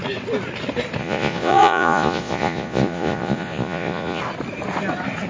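Men shouting and calling out over running footsteps on dirt, with one loud drawn-out yell about one and a half seconds in.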